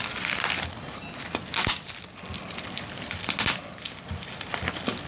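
Plastic packaging wrap being torn and crinkled by hand: irregular crackling rustles with two sharp snaps, the first about two seconds in and the second about two seconds later.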